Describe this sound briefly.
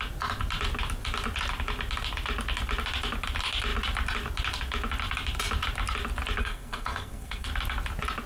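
Typing on a modified GK61 60% mechanical keyboard with lubed switches, switch films, Cherry plate-mount stabilizers and GMK keycaps: a steady stream of key clacks.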